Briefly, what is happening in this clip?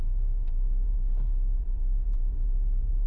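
MG ZR 1.4's four-cylinder K-series engine heard from inside the cabin: idling steadily.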